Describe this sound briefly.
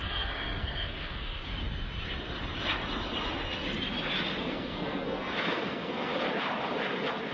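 Saab 37 Viggen's single Volvo RM8 turbofan jet engine running loud as the fighter flies a slow, gear-down display pass.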